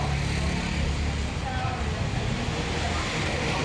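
Indistinct voices in the background over a low steady hum that fades out about one and a half seconds in.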